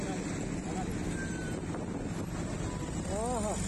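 Motorcycle riding through city traffic: steady engine and road noise with wind buffeting the microphone. A brief voice calls out near the end.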